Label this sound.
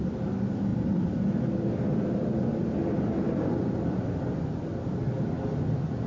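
engine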